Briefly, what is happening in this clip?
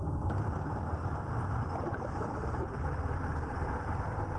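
Underwater noise beside a ship's hull, heard through an underwater camera: a loud, steady low rumble with hiss.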